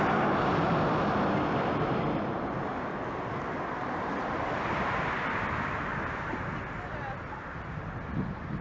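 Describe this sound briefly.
Street traffic heard from a moving bicycle: steady wind on the microphone and road rumble.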